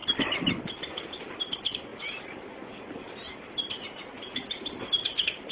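A small yellow toy bird, held in a dog's mouth, giving runs of short, high chirps as the dog bites on it, in two spells with a pause in the middle.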